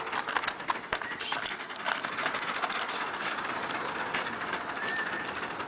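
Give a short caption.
16mm-scale live-steam De Winton vertical-boiler quarry locomotive running on a garden railway.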